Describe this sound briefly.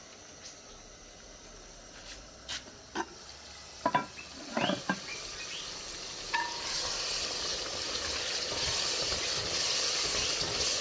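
Water and liquid sounds while cooking.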